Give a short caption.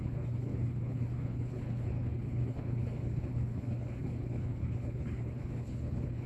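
A steady low hum with rumbling noise beneath it, unchanging throughout.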